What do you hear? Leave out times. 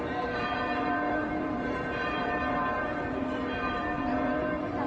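Church bells ringing, a dense mix of overlapping ringing tones held at an even level.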